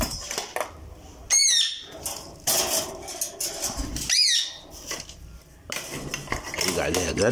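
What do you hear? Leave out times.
A stainless steel feeding bowl clinking and knocking against the wire cage bars as it is set in place.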